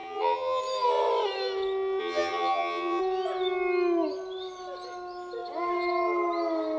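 A chorus of wolves howling: several long, overlapping howls that hold their pitch, slide down as they end, and give way to a new howl rising in.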